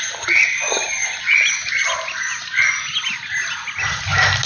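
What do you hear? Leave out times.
A brood of ducklings peeping continuously in a crowd as they feed.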